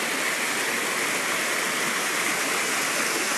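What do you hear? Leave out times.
Mountain river water rushing and splashing down small cascades over granite ledges into rock pools: a steady rush of water that grows gradually louder.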